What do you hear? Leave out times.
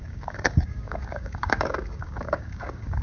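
A Weimaraner–Labrador mix dog biting and chewing a hard biscuit treat.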